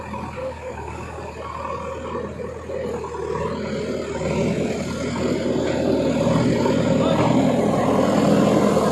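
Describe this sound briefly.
Diesel engine of a backhoe loader running steadily.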